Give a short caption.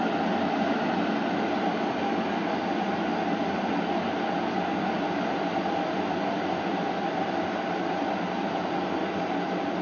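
Beko electric kettle at the boil: a steady rush of bubbling water, the kettle still switched on and heating.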